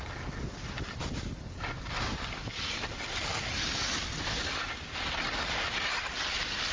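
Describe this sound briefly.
Wind buffeting the helmet camera's microphone at skiing speed, a loud, gusting low rumble. Over it runs the shifting hiss and scrape of skis carving on packed snow, swelling and fading with each turn.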